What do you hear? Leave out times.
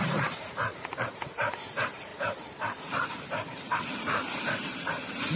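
A dog growling and whining in short bouts.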